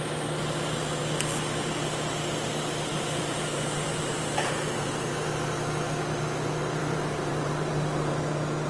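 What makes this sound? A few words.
machine hum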